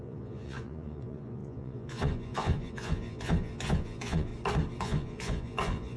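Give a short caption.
Chef's knife slicing a green bell pepper into thin strips on a wooden cutting board.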